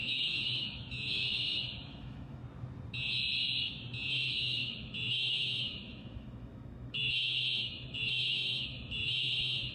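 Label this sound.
fire alarm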